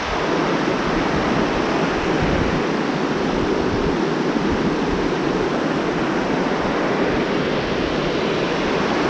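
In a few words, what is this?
river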